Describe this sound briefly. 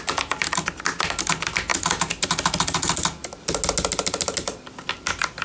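Typing on a Corsair K70 MK2 Low Profile keyboard with Cherry MX Low Profile Speed linear switches, a sound test of the keys.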